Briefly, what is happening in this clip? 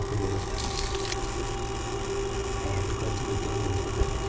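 Homemade high-voltage apparatus running with a steady electrical hum and faint crackle.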